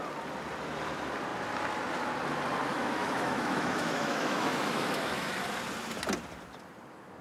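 White Renault car driving up and pulling to a stop: engine and tyre noise swells, peaks and eases off. About six seconds in comes a sharp click, after which the sound drops to a low steady hum.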